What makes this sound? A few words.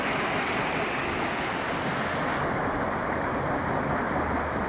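flowing water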